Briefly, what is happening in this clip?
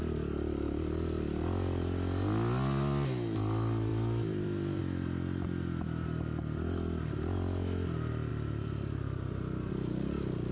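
SSR SR189 dirt bike's single-cylinder four-stroke engine running under changing throttle.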